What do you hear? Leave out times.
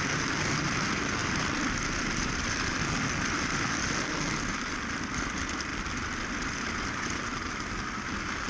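Battery-powered toy train running along its track, a steady whirring motor and wheel noise heard close up from a camera riding on the train.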